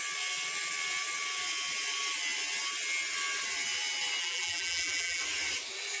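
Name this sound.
angle grinder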